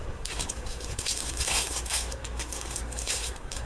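Hands shuffling and sliding through a stack of Topps Chrome trading cards, a quick run of crisp rustling and crinkling strokes that starts about half a second in and dies away near the end.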